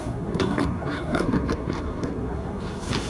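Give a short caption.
Paper and tissue paper rustling and crinkling as a boxed porcelain candle holder is taken out of its gift bag and unwrapped.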